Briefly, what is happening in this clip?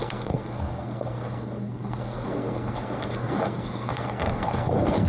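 Hands handling a Panasonic HC-V380 camcorder: faint, scattered plastic clicks and rustles.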